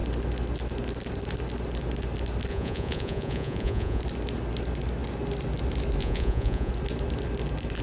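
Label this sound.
finger rubbing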